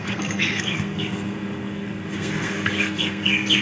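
Dry multani mitti (fuller's earth) chunks cracking and crumbling between fingers, in short crackly bursts about half a second in and again near the end, over a steady low hum.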